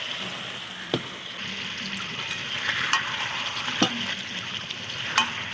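Chicken curry sizzling in a hot iron kadai as a spatula stirs it, with a few sharp knocks of the spatula against the pan.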